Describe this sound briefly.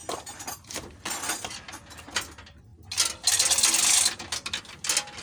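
Hand chain hoist being worked with a truck engine hanging from it.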